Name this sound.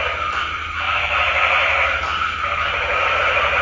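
animal chorus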